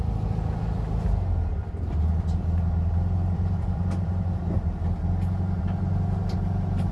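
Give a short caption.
Air-cooled flat-four engine of a 1971 VW Bus running, a steady low rumble heard from inside the cab.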